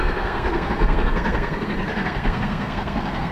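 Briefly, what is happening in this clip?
GWR Manor class 4-6-0 steam locomotive 7828 'Odney Manor' passing under steam with a train of coaches, the wheels clicking over the rail joints.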